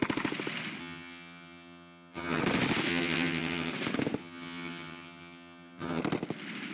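Automatic machine-gun fire in three bursts: a short burst, a long burst of about two seconds, then another short one. Each burst is a rapid string of shots and trails off in a long rolling echo.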